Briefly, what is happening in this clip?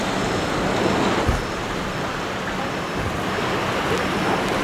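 Water churning and splashing as a car plows through a flooded pond and settles partly submerged.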